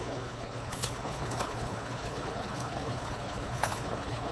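A few light clicks and taps from containers being handled on a kitchen counter, over a steady low hum.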